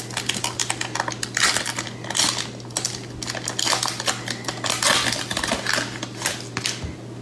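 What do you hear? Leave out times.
Wrapper of a 2022 Bowman Baseball retail pack crinkling and tearing as it is ripped open by hand.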